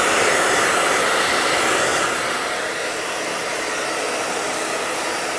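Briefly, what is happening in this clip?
Handheld hair dryer blowing steadily, drying a freshly applied coat of glue.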